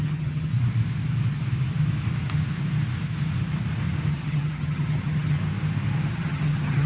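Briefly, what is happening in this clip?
A steady low rumble of background noise.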